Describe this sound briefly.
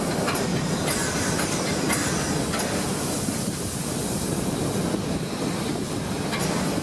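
Metre-gauge steam train behind a class 99.23–24 2-10-2T tank locomotive running steadily, wheels clattering over the rail joints.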